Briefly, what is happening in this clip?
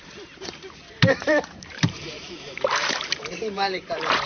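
Shallow lake water splashing and sloshing around a person wading beside a small boat, in two spells.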